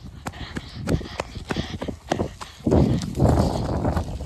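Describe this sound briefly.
Running footsteps on a tarmac path and wind rumbling on a handheld phone microphone.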